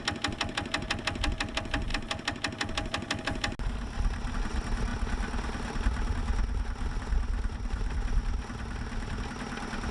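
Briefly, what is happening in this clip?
Kubota walking tractor's single-cylinder diesel engine running with a fast, even knocking beat.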